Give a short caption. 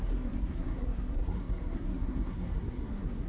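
Steady engine and road rumble of a car heard from inside the cabin while driving.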